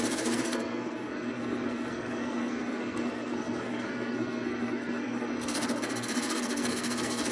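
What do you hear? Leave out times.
Wood lathe running with a steady motor hum while a hand-held turning tool cuts a spinning wooden spindle, the shaving sound starting and stopping as the tool touches and leaves the wood.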